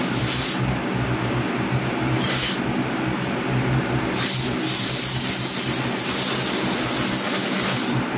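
Aerosol spray can hissing as carburetor parts are sprayed clean: three short bursts, then one longer spray of about three seconds near the end.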